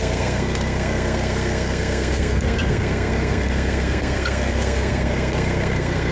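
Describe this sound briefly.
Kubota L3408DI tractor's diesel engine running steadily as it pulls a cassava-digging shank through the soil.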